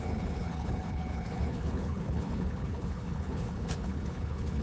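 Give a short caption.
Steady engine and road noise heard inside a moving vehicle's cabin at highway speed, mostly a low rumble.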